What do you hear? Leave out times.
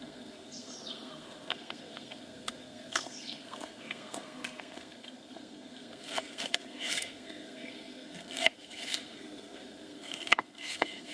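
Folding knife cutting sweet potato and green onion on a wooden cutting board: crisp knife strokes and taps of the blade on the board, some single and some in quick runs.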